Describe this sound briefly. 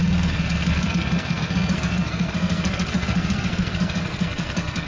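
Nissan Marine four-stroke outboard motor idling steadily just after starting, left running to warm up.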